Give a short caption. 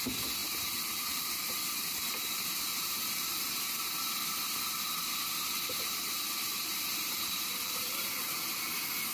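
Large vertical band saw running and ripping wooden planks, a steady high hiss of the blade through the wood.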